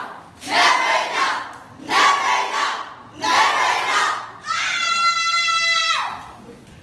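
A speech choir of teenage students chanting together in four loud shouted bursts, one about every second and a half, then a long high cry held for about a second and a half that drops in pitch as it ends.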